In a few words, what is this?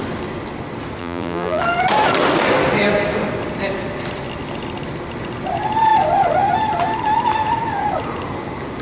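sword strike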